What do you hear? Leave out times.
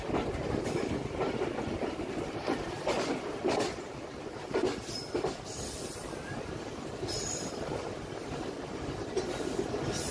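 Passenger train coaches running slowly on the track.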